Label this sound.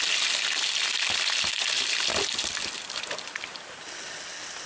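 pouring water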